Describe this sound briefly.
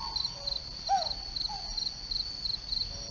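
Crickets chirping in a fast, even, high-pitched pulse.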